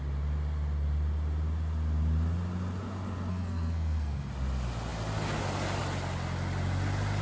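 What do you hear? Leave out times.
Toyota Prado 90 Series 4WD crossing a deep river.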